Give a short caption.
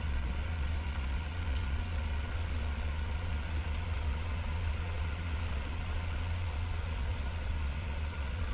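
Steady low rumble of a vehicle engine and road noise as the vehicles crawl along at procession pace.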